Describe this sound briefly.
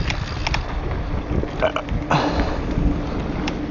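Wind rushing over the camera microphone and the rumble and rattle of an enduro mountain bike riding down a dirt singletrack, with a few sharp knocks from the trail.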